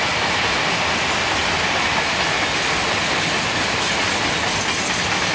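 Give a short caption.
Freight train's open wagons rolling past on steel rails.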